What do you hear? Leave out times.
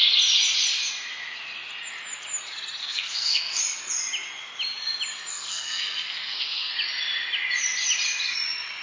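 Small birds chirping and singing: short high calls and trills coming one after another, often overlapping.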